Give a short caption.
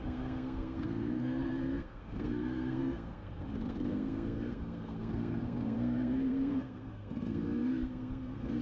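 Two-stroke dirt bike engine under way on a trail.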